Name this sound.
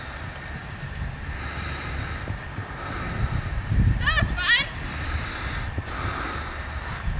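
wind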